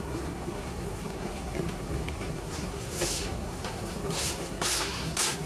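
A plastic pouch crinkling as it is cut open with scissors: five or six short rustles from about two and a half seconds in, over a steady low hum.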